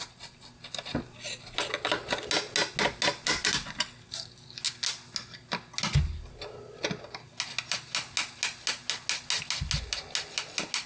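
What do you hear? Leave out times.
A small bristle brush wet with cleaning solvent scrubbing pocket-watch movement parts held in tweezers.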